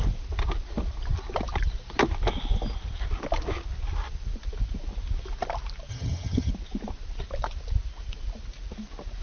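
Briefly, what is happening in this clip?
Wind buffeting the microphone as a steady low rumble, with scattered clicks and knocks from handling fishing gear and a plastic bait bucket on the rocks.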